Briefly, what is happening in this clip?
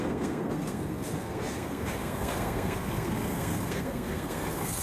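Double-stack intermodal container train rolling past at close range: a steady rumble and rattle of steel wheels on rail and well cars.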